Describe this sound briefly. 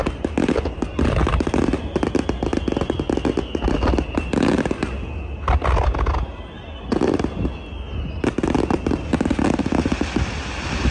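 Aerial firework shells bursting in rapid barrages of bangs and crackles.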